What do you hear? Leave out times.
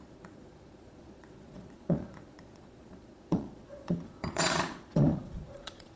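Handling noise from a Daiwa 7HT Mag baitcasting reel being reassembled by hand: scattered small clicks and knocks of the handle and its fittings.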